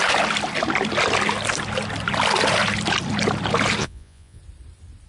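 Kayak paddle strokes: a double-bladed paddle dipping and pulling through river water, with repeated splashing and dripping. It cuts off suddenly about three and a half seconds in to a faint quiet background.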